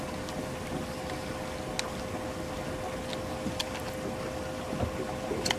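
Wind buffeting the microphone over a steady hum that holds one constant mid-pitched tone, with a few faint clicks spread through.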